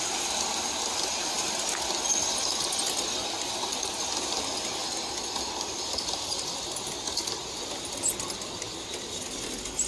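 Model of a Tobu 100 series Spacia train running along its track, a steady rumble of wheels on rail that fades slightly as the train moves away.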